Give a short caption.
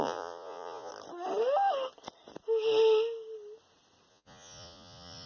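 A person's voice making monster sounds for toy figures: a long held screech first.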